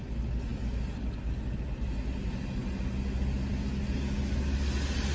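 Steady low rumble of a car driving along a city road, engine and tyre noise, with a hiss that grows louder near the end.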